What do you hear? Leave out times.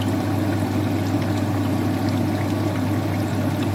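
Vegetarian nems (spring rolls) deep-frying in hot oil in a pan: steady sizzling and bubbling.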